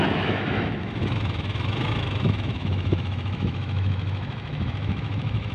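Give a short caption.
Motorcycle engine running under way, with steady road and wind noise.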